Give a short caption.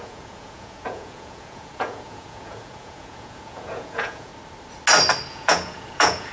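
Metal tent-frame pipes knocking against each other as a pipe is worked into its corner fitting: a few faint ticks.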